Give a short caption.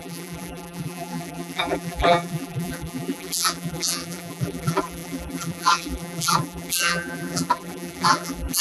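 Metal spatula clinking and scraping against a wok while food is stir-fried, in irregular sharp knocks, some of them ringing briefly.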